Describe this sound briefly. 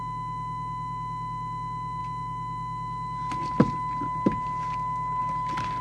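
Steady test tone from the Skiptech TI4000FM CB radio's loudspeaker: the signal generator's modulation demodulated by the receiver, with its FM detector just retuned. It sits over a low steady hum.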